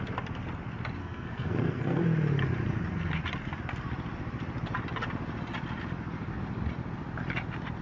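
Steady hum of motor vehicles running, swelling as one passes louder about two seconds in, with scattered light clicks and scrapes of broken motorcycle fairing pieces on asphalt.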